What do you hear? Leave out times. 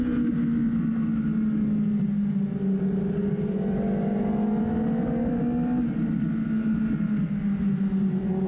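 2013 Kawasaki superbike's inline-four engine at racing speed, heard onboard: the engine note climbs and falls several times as the rider accelerates and brakes through the corners.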